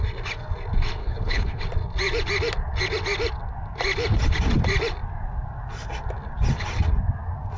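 Irregular scratchy rustling, in short bursts every fraction of a second, over a constant low wind rumble on the microphone.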